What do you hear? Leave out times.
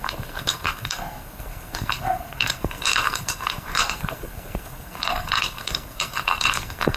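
Toy poodle eating its dinner from a bowl.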